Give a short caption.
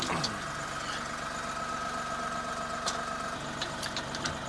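LS compact tractor's diesel engine idling, with frequent metal clanks and rattles as a bush hog is wrestled onto the three-point hitch.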